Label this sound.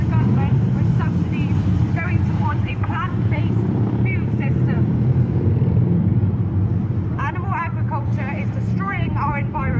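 megaphone speech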